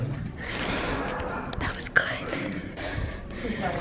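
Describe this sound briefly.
A woman's breathy, whispered voice, with no clear words.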